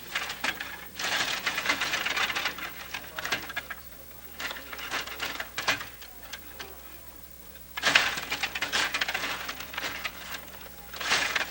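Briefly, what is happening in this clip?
Table hockey game in play: rapid clicking and clattering of the rods being pushed and twisted.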